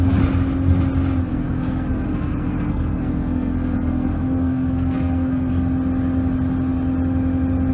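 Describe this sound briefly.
Bus engine and drivetrain running, heard from inside the passenger cabin: a steady drone whose pitch shifts in steps a few times as the bus changes speed and gear, with a few short knocks and rattles.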